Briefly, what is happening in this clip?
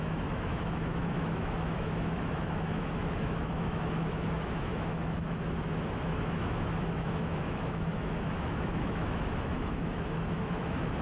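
Single-engine propeller airplane in steady level flight, heard from a camera on the outside of its tail: a constant rush of wind over the microphone, with a steady engine and propeller drone beneath it.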